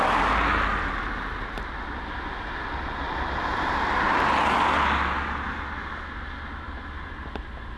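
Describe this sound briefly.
Distant road traffic.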